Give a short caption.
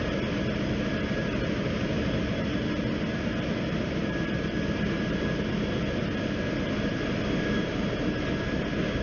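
Loud, steady machinery noise of a cargo ship's engine room: the ship's diesel engines and auxiliary machinery running, a deep rumble with a thin steady whine on top.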